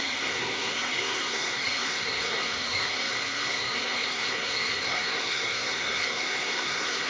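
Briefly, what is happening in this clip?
Countertop blender motor running steadily, blending milk, mango and ice into a milkshake.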